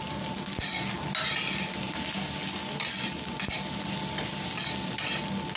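Fried rice being stir-fried in a metal frying pan: steady sizzling, with a metal spoon scraping and turning the rice against the pan in repeated short strokes.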